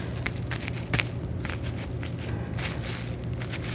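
Plastic wrap being scrunched and pressed by hand onto wet watercolour paint, giving faint, scattered crinkles and crackles.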